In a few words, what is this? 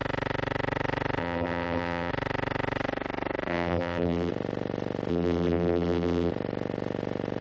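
film noise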